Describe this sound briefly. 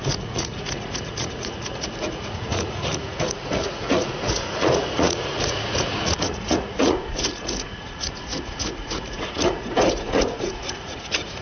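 Serrated metal fish scaler scraping the scales off a whole fish on a stainless steel tray.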